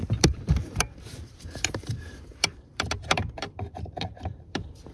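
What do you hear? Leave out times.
Irregular clicks and knocks of hands working on a car's clutch pedal assembly, with a gloved hand brushing close to the microphone.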